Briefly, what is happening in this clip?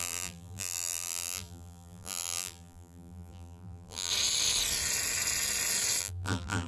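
Several short hissing bursts.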